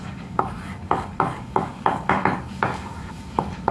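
Chalk writing on a blackboard: about ten sharp, irregular taps and short strokes as letters of a formula are written, the busiest stretch in the middle.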